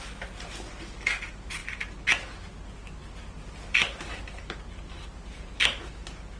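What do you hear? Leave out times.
Short blade of a small folding knife sawing slowly through seat-belt webbing: faint scratching with about six short, crisp snips at uneven intervals.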